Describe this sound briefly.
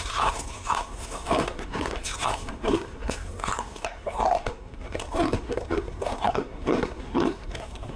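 Hard, clear ice cubes being crunched between the teeth.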